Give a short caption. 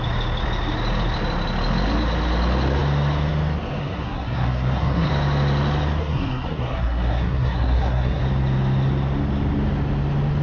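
Peterbilt 362 cabover semi's diesel engine pulling a loaded flatbed away.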